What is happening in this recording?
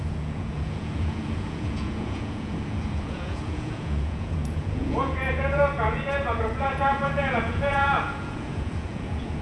Soundscapes > Urban
Ambience Mexico City Indios verdes paradero night Take 3
Ambience in Mexico City at Indios verdes subway station 11 pm.
Mexico-City, Perifoneo, Anuncio, Metro, CDMX, night, noche, indios, df, Ambience, Mexico, verdes, paradero